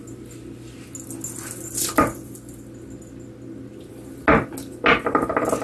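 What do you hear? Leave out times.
Makeup bottles and containers being handled and set down: a few sharp clicks and clinks.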